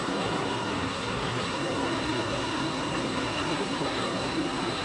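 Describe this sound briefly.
SPC flooring extrusion line machinery running.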